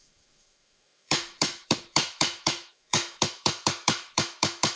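Fingers tapping on the white plastic top shell of a Xiaomi Mi Router 4C, in two quick runs of about six and then eight taps, roughly four a second, each with a short hollow ring.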